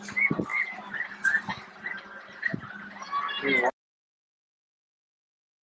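Canada geese calling on the water, a series of short calls with the odd splash. It cuts off suddenly about three and a half seconds in, leaving silence.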